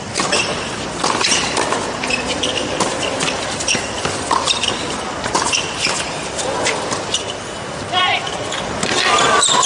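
Tennis rally in a doubles point on a hard court: a serve, then rackets striking the ball and the ball bouncing, sharp pops about every half second to a second. Crowd voices rise near the end.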